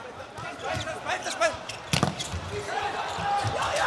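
Volleyball rally in an arena: the ball struck several times, with sharp hits, the loudest about two seconds in, over crowd noise and shouts.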